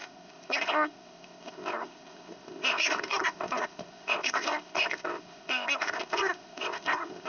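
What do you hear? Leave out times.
Fast-forwarded narration: a man's voice sped up several times over into short, high-pitched chirping syllables with gaps between them. A faint steady tone runs underneath.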